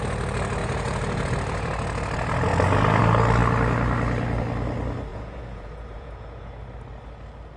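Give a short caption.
Norfolk Southern diesel-electric locomotives running as a freight train approaches, a steady low engine rumble.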